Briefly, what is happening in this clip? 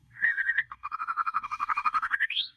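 White-rumped shama singing: loud, varied phrases of rapid trills, whistled glides and harsh chattering notes, coming in bursts separated by short pauses.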